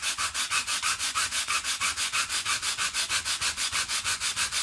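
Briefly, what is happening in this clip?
A piece of hard plastic chassis offcut scrubbed back and forth on 100-grit sandpaper, grinding off fine plastic dust.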